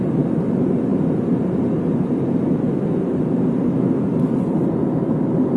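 Steady engine and airflow noise inside the cabin of an Airbus A320-family jet airliner in its climb after takeoff, a constant, even rush with a faint steady hum beneath it.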